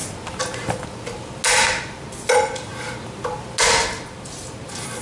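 Three sharp whacks, with a smaller knock between the second and third, as a palm slaps the flat of a chef's knife blade down on garlic cloves on a wooden cutting board, crushing them so the skins come off. Each whack is followed by a short metallic ring from the blade.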